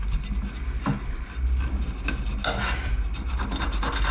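Small kitchen knife cutting along the back of a perch to lift a fillet, soft scratchy rasping strokes as the blade works through flesh and over bone. A single sharp tick about two and a half seconds in.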